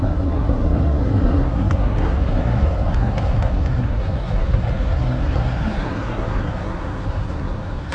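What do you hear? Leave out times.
Wind and road noise on a bicycle ride in the rain, a heavy, unsteady rumble.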